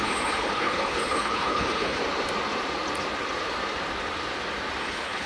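Freight cars of a CSX manifest train rolling by on curved track: a steady rumble and clatter of steel wheels on rail, slowly fading as the end of the train passes.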